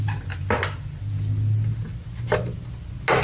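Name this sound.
plastic packaging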